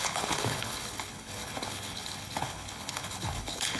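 Instant rolled oats pouring from a plastic bag into a glass cup: a soft, pattering hiss of flakes with small ticks and rustles of the bag. A single sharper click comes near the end.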